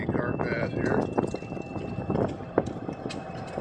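Golf cart moving along a paved path, rattling, with a few sharp knocks.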